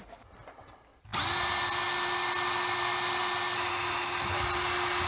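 Power drill fitted with a quarter-inch bit running at a steady, even speed, starting about a second in and drilling a small guide hole through wood and aluminium sheeting.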